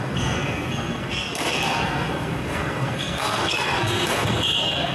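Badminton rally in a large echoing hall: three sharp racket strikes on the shuttlecock about two seconds apart, with sneakers squeaking on the court floor between them.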